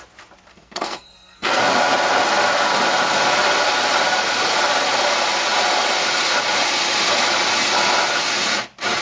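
Cordless drill with a spring-loaded spot weld cutter bit drilling into a spot weld in the car's rusty sheet-steel floor pan. It runs steadily for about seven seconds from about one and a half seconds in, then gives one short burst after it stops.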